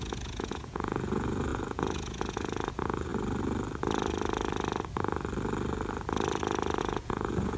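Domestic cat purring steadily, the purr going in phases of about a second, with a short break between each breath in and out.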